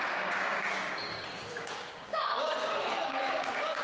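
Table tennis balls clicking off bats and tables in a busy hall, in short irregular ticks over a steady hubbub of voices. A single voice rises clearly about two and a half seconds in.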